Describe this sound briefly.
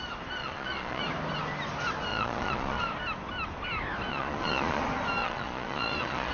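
A flock of birds calling over one another, many short repeated calls overlapping all the way through, over a steady background noise.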